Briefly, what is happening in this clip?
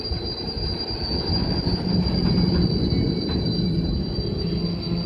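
Freight train wagons rolling past close by.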